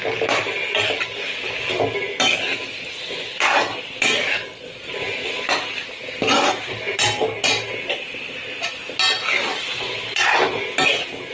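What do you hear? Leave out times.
Metal spatula scraping and clinking against a metal pan again and again as cauliflower and beaten eggs are stirred together, over a steady sizzle of frying.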